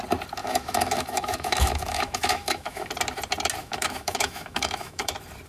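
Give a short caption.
Small electric screwdriver driving screws into a slide projector's housing: a steady motor whir mixed with many sharp clicks and rattles.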